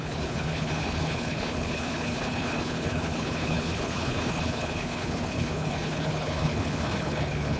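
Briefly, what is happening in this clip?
Motorcycle engine running steadily at low speed, with a thin steady high whine above it.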